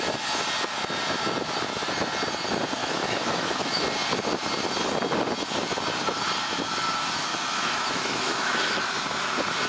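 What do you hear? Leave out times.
Boeing C-17 Globemaster III's four Pratt & Whitney F117 turbofans running on the ground as it taxis.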